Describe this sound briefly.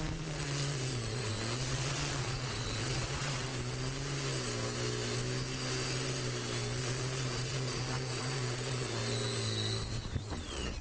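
TBS Discovery Pro quadcopter's brushless motors and propellers buzzing in flight, heard from the onboard camera, the pitch wavering up and down with throttle changes over a steady rush of propeller wash.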